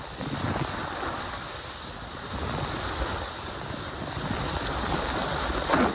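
Water rushing and spraying while sliding fast down a multi-lane water slide, with wind buffeting the microphone; louder splashing near the end.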